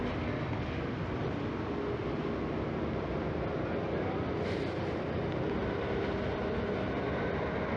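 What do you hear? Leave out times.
Diesel engine of an intercity coach running as the coach drives slowly across the terminal yard and pulls up close.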